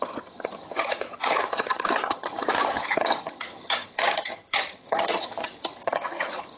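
Clicks and crinkling of a clear plastic broadhead case being opened and handled, with light taps as the metal broadheads are taken out and set down on a wooden bench. The sounds are short and irregular, with no steady sound between them.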